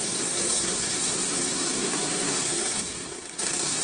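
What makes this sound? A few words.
engine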